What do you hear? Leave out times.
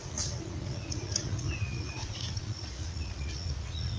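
Birds calling: a few short high whistles, some falling in pitch, and scattered quick chirps, over a low steady rumble.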